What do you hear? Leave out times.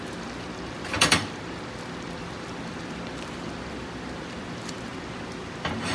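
Pan of blended bean sauce simmering on the stove, a faint steady bubbling hiss.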